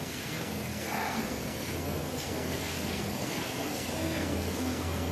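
Steady low roar of a busy restaurant kitchen, where gas stove burners are lit and a wok of food is frying, with faint voices over it.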